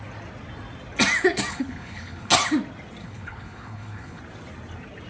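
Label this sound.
cough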